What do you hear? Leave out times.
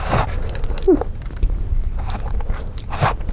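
A person chewing and biting a soft cream-filled Earl Grey doughnut: mouth sounds with scattered sharp clicks throughout.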